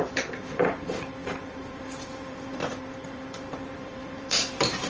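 Light clicks and taps of a craft knife, vernier caliper and thin styrene strip on a cutting mat as the strip is cut to length. A sharper cluster of clicks comes about four and a half seconds in, over a faint steady hum.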